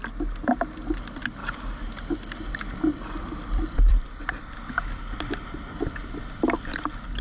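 Seawater sloshing and lapping against a GoPro held at the surface in its waterproof housing, heard muffled through the housing, with many small ticks and splashes and one louder dull thump about three and a half seconds in.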